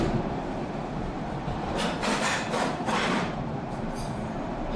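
Handling noise from the hand-held camera: soft rubbing and a few brief scuffs over a steady low hiss, the scuffs bunched in the middle.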